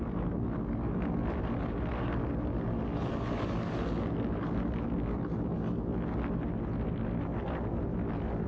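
Dodge Dart rally car's engine running at a steady speed while driving, with wind noise on the microphone. There is a short rush of hiss about three seconds in.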